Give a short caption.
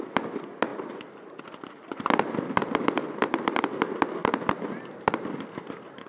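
Fireworks display: aerial shells bursting with many sharp cracks and pops over a continuous crackle.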